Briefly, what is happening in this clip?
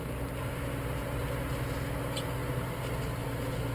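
Steady low rumble.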